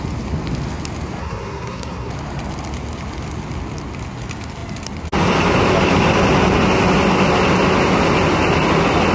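Stacks of wooden pallets burning: a low rumble with scattered sharp crackling pops. About four and a half seconds in, a cut brings in a much louder, steady rushing noise.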